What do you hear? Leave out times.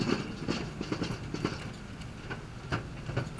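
Narrow-gauge train's open passenger cars rolling along the track: a low running rumble with frequent irregular clicks and knocks from the wheels on the rails.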